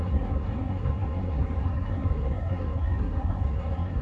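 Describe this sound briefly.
Steady hum of engines and machinery running.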